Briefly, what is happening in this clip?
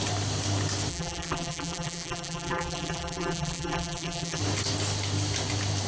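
Old Danish Pointer puppies suckling at their mother's teats: irregular soft, wet clicks and smacks, over a steady low hum.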